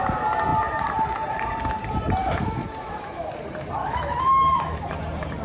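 Outdoor street ambience: people's voices talking, with the regular short clicks of footsteps walking on pavement.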